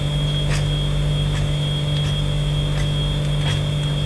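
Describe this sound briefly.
A steady low hum, with a few faint clicks of a metal fork against a ceramic plate as flour is stirred into batter.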